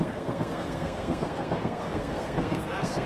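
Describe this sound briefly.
Danjiri festival procession: a continuous rumbling clatter with many irregular short knocks, and crowd voices mixed in.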